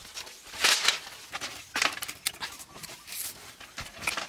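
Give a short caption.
Bamboo and wooden sticks knocking and clattering against each other as they are handled and fitted into a frame.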